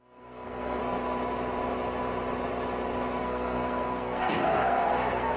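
Steady electrical hum from the dashcam recording, with a few held tones. About four seconds in, one sudden loud bang, as of a collision, followed by a brief squeal that fades.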